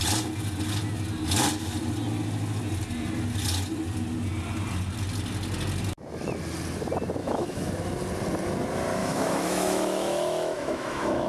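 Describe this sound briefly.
American V8 engines in a string of short clips. A Chevrolet Chevelle idles low with a few quick throttle blips.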